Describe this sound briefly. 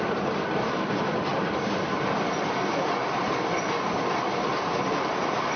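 Climax geared steam locomotive and its train running along the track: a steady rumble and clatter of wheels on rail, with a faint steady whine.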